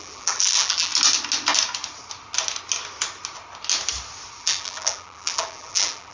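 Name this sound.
bike parts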